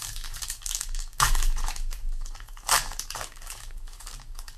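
Foil Yu-Gi-Oh! booster pack crinkling as it is torn open by hand, with a louder rip about one and a half seconds in and another near three seconds.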